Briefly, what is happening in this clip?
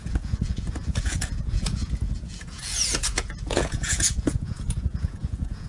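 Cordless drill driving screws into drywall in several short bursts, among clicks and clatter of tools being handled, over a steady low rumble.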